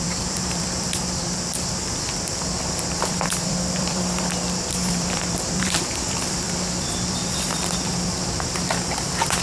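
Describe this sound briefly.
Scattered sharp snaps and crackles from footsteps on dry twigs and brush and from a small kindling fire catching, over a steady high insect chorus.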